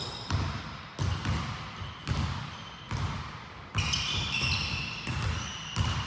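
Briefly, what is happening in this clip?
A basketball bouncing again and again on a hardwood gym floor as it is dribbled, with short high squeaks of sneakers on the court between the bounces.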